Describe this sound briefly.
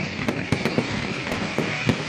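Fireworks display.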